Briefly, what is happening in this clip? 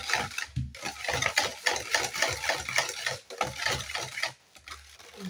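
Wire whisk beating a runny batter of eggs, sugar, oil and sour cream in a bowl.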